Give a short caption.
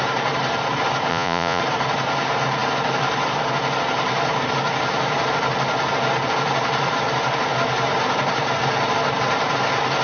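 Metal lathe running steadily with a constant hum and whine as a parting tool cuts into the spinning nylon bar to part off a washer.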